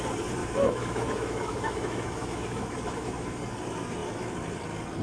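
A 4x4's engine running steadily as it drives over sand dunes, heard from aboard the vehicle, with a brief louder sound just under a second in.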